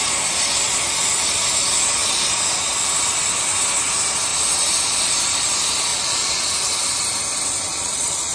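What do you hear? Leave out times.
Plasma cutting torch on a rail-mounted cutting carriage, fed by a CUT100 inverter plasma cutter, hissing steadily as its arc cuts through steel plate.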